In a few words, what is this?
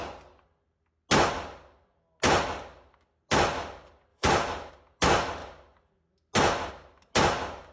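pistol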